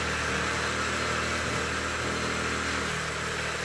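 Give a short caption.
Ryobi One+ cordless reciprocating saw running steadily as its blade cuts through a metal bar clamped in a vise.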